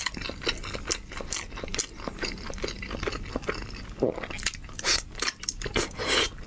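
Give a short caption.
A person eating close to the microphone, chewing and biting into saucy food with many short wet smacks and crunches.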